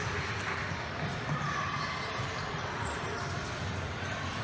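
Basketball bouncing on a hardwood gym court during play, over a steady wash of indistinct spectator voices.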